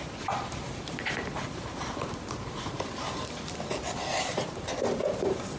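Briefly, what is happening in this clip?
Hands handling a leatherette jewellery box and its card packaging: scattered light taps and knocks with some soft rustling.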